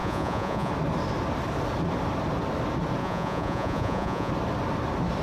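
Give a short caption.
A table tennis ball bouncing a few times with sharp clicks.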